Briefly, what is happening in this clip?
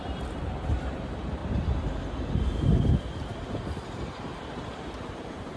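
Outdoor ambient noise: a steady traffic rumble with voices of people around.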